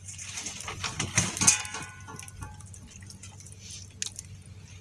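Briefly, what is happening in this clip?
Scattered small clicks and taps from a fishing hand line and hooks being handled on an outrigger boat, over a steady low hum.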